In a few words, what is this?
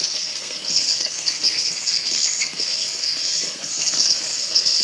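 birds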